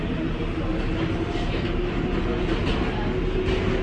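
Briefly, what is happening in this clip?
New York City subway train running on the IRT Lexington Avenue Line: a steady, loud rumble of wheels on track with a faint steady hum.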